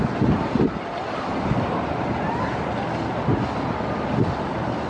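Steady hiss of city traffic noise, with gusts of wind buffeting the microphone in short low rumbles.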